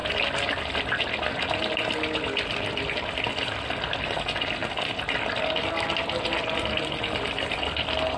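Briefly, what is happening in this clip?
Thick mattar paneer curry gravy simmering in a pan, bubbling and popping steadily, with a spatula stirring through it now and then.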